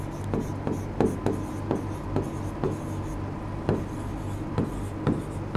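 A pen writing on a board: faint short taps and scrapes, about two a second, as the words are lettered out, over a faint steady hum.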